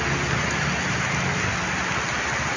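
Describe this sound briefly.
Heavy rain pouring steadily, with the engines of cars driving through the flooded street running underneath.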